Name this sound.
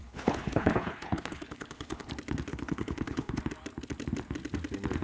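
paintball marker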